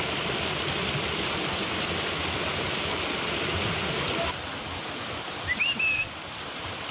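Small waterfall splashing over rock into a pool, a steady rushing of water that drops quieter about four seconds in. Near the end comes a brief high chirp that rises and then holds.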